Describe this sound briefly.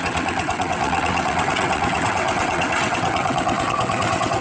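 Small stationary engine of a drum concrete mixer running steadily while the drum turns.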